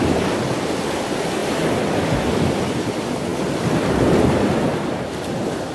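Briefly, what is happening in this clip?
Steady rushing water ambience like ocean surf or underwater sound.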